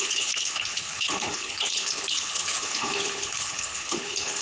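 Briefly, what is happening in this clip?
Battered cauliflower fritters deep-frying in hot oil, with a steady sizzle full of small crackling pops that eases off gradually. A wire skimmer stirs them in the pan. The fritters are already cooked through and coloured orange.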